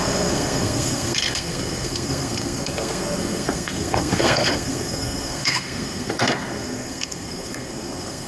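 A handful of light clicks and taps, about five scattered over several seconds, from handling parts and a bottle under the hood, against a faint steady workshop background.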